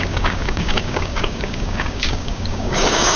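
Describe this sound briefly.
Close-miked chewing and biting of jajangmyeon with thick Chinese glass noodles, pork and chopped green chili peppers.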